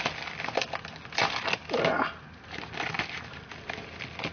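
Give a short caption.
Plastic shipping mailer crinkling and crackling as fingers pick at it and pull it open, with a few sharp snaps.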